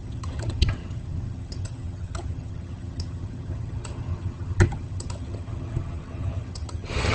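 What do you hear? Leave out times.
Computer keyboard keys and mouse buttons clicking as numbers are entered and points dragged: scattered single clicks.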